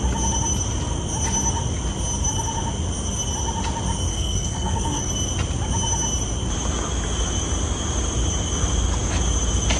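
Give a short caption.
Steady high-pitched insect buzzing, continuous through the whole stretch, over a low rumble.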